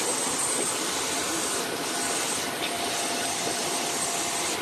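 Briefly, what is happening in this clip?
Aircraft jet turbine noise: a loud, steady hiss with a thin high whine running through it.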